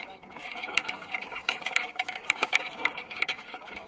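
Sailing dinghy moving fast through choppy water: a steady rush and splash of water along the hull, with irregular sharp ticks and knocks throughout.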